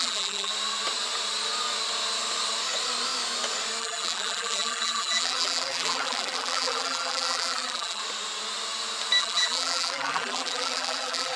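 Small toy quadcopter drone's propellers buzzing steadily in flight, the pitch bending up and down as the motors change speed for flips. Short high beeps sound about five seconds in and again near the end.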